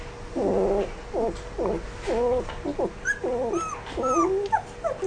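Rough collie puppies whining and grumbling while eating from a shared bowl: a quick run of short calls, some sliding in pitch, a few higher and sharper like little yips.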